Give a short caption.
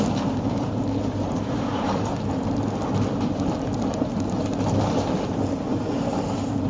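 Mercedes Sprinter minibus on the move, heard from inside the cabin: a steady engine and road hum, with a few short knocks and rattles here and there.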